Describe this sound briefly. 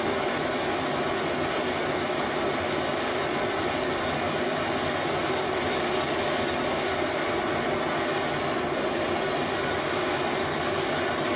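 Bullfinch gas torch burning with a steady hiss from its flame as it heats a pipe-to-tin joint for bronze brazing.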